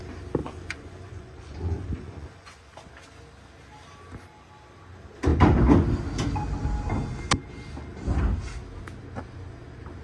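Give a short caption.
Tobu 50000 series electric train heard from inside the driver's cab as it runs slowly and draws nearly to a halt: a low running rumble that eases off.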